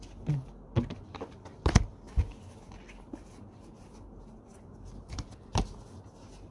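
Tarot cards being handled and laid on a tabletop: scattered light clicks and taps, the sharpest about two seconds in and another a little before the end.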